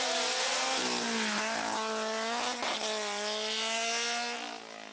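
Race-prepared Autobianchi A112 prototype with a 1.6-litre engine driving a slalom course. Its engine note drops in pitch about one and a half seconds in, holds steady, and fades away near the end as the car pulls off.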